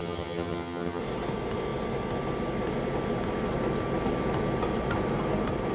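Sulzer diesel engine of a 1300 hp heritage locomotive running steadily, heard from inside its cab. A short sharp knock comes right at the start.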